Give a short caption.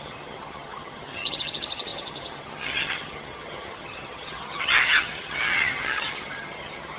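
Several wild birds calling: scattered sharp chirps, short curving whistles and a couple of quick rattling trills, over a steady background hiss.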